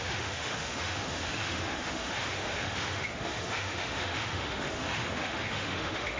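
A train of loaded narrow-gauge side-tipping wagons rolling past on sugar-mill track, a steady running noise of wheels on rail.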